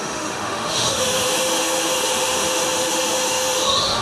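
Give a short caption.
EMCOTURN E65 CNC lathe machining brass bar stock.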